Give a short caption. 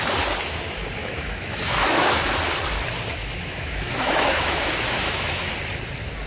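Sea waves washing onto a shore.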